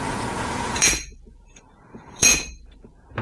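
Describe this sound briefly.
A few sharp clinks of a hand tool and a stone knocking against a steel bench vise.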